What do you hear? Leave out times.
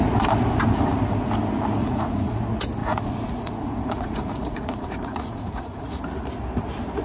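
Hands refitting a car's central-locking vacuum pump unit and its plastic hoses: a handful of sharp plastic clicks and knocks with handling and rustling noise, over a low hum.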